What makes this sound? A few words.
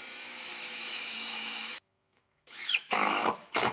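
cordless driver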